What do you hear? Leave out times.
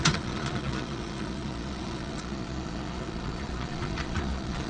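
JCB backhoe loader's diesel engine running at a steady speed while the backhoe arm works. A few sharp clanks cut through.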